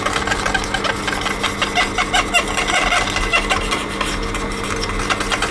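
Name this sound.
cotton swab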